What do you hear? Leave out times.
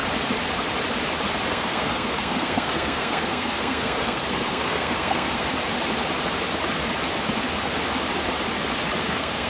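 A shallow rocky forest stream running over stones: a steady, even rush of water.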